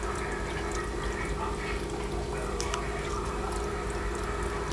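A cat licking water off the bottom of an upturned mug: faint, short wet lapping clicks scattered over a steady low hum.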